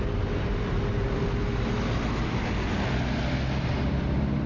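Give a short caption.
Busy road traffic: car and truck engines passing close by, their pitch rising and falling as they speed up and pull away over a steady roar of tyres and engines.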